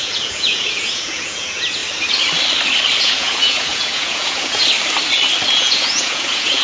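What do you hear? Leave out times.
Forest ambience.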